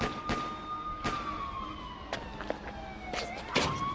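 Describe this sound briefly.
Siren wailing: each cycle sweeps quickly up, holds a high steady tone.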